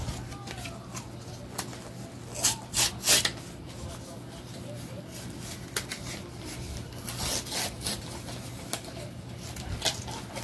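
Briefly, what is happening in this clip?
Trading cards and booster-pack wrappers being handled: scattered short rustles and clicks.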